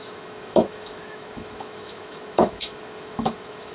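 Clear acrylic stamp block tapped on an ink pad and pressed onto paper on a desk: a few short, sharp knocks and clicks, two in quick succession a little past halfway.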